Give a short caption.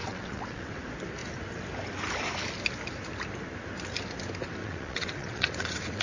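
Shallow river flowing steadily.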